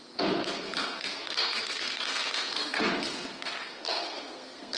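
Dancers' feet stamping and stepping on a stage floor: a few heavy stamps, the loudest about three seconds in, with lighter irregular taps between them, each ringing briefly in the hall.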